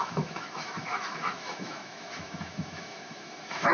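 A small puppy and a large 80-pound dog wrestling in play: soft panting and scuffling, then a loud vocal outburst from one of the dogs near the end.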